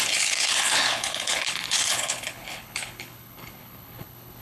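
Gold-tone metal purse strap chain clinking and jingling as it is handled, a dense run of small metallic clicks that dies away about three seconds in.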